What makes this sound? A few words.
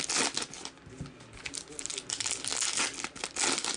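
foil wrapper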